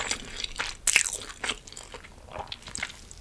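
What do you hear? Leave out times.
Close-miked chewing of salmon sushi: wet, sticky mouth clicks and soft crunches of rice and fish.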